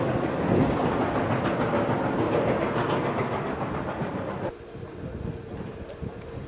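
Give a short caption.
Steam locomotive at work.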